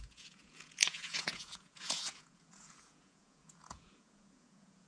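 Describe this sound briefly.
Pages of a small paper instruction booklet being turned and handled.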